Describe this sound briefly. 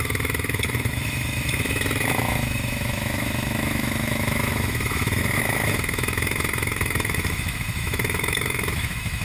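ATV engines idling steadily.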